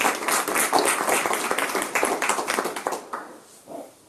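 A small group of people clapping by hand in applause, dying away about three seconds in.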